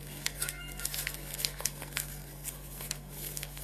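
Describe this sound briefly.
Paper being handled, folded and creased by hand.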